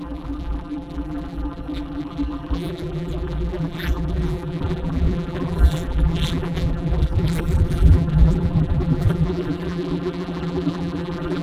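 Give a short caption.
Steady low hum of a boat's engine.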